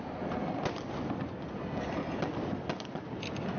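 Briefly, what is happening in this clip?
Professional aerial firework shells bursting in irregular succession: sharp bangs.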